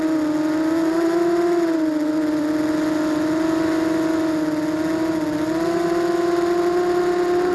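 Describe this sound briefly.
Brushless motors and propellers of a ZMR250 racing quadcopter whining, heard through the onboard keychain camera's microphone; the pitch wavers a little up and down with throttle.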